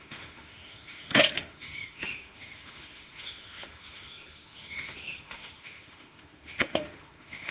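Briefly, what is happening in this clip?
Hands picking bean pods from leafy vines: rustling leaves and small snaps.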